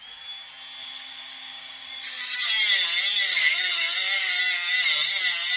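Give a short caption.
Small angle grinder spinning up with a steady whine.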